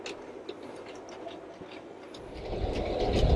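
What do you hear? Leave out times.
OO gauge model tank engine in Brighton Works livery, an LB&SCR Terrier, running along the layout with a short rake of wagons: its wheels tick and click quickly and unevenly over the rail joints.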